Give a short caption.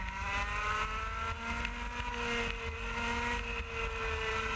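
IAME X30 125cc two-stroke kart engine heard onboard at racing speed, its pitch rising along the straights and falling away into the corners several times over.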